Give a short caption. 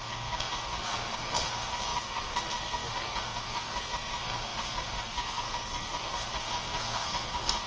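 A steady electrical hum and buzz with a pulsing low drone, and a few faint clicks.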